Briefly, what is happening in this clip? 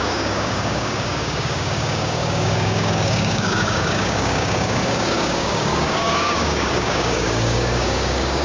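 Street traffic: a steady wash of road noise with low engine rumble from passing cars.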